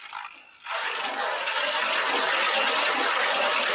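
A Betromoth B2 Beyblade Burst spinning top's Hold driver grinding against the plastic stadium floor. The really loud scraping starts suddenly about a second in and holds steady: the sign of the driver gripping the stadium.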